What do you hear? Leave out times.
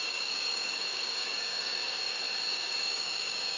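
F-4EJ Kai Phantom II's twin J79 turbojets idling on the ramp: a steady, high-pitched whine over a rushing noise, unchanging in pitch.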